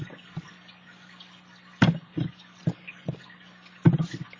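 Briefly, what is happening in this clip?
Paper being handled and pressed down by hand on a cutting mat: a few irregular short taps and rustles, over a steady low hum.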